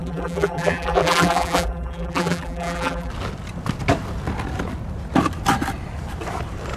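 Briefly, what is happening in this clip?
Wooden cribbing blocks being handled and stacked at a house sill.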